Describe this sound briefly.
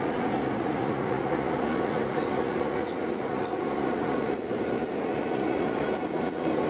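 Victorian Railways X-class diesel-electric locomotive X31 rolling slowly past at close range, its diesel engine running steadily. Brief high-pitched squeaks come and go throughout.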